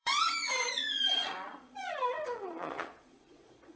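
An animal crying out twice, each a long high call that falls in pitch; the first starts just after the beginning and the second ends about three seconds in.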